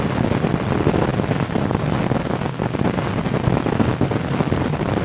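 Crackling hiss of an old film soundtrack: steady noise dense with small pops and clicks, with no other sound over it.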